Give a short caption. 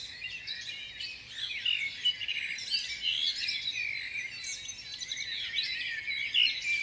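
A dense chorus of many songbirds chirping and singing over one another without a break, the calls short and high.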